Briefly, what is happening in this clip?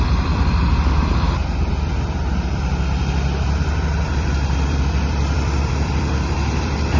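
Bulldozer's diesel engine running at a steady pitch, a loud low drone.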